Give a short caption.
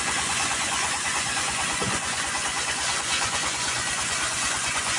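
Homemade sawmill's engine running steadily, with a rapid low throb under a constant mechanical hum.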